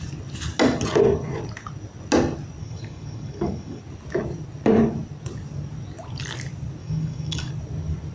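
Metal spoon stirring a thick coconut milk fish curry in a metal pot: soft sloshing of the curry, broken by several sharp clinks of the spoon against the pot, the loudest about a second in and about five seconds in.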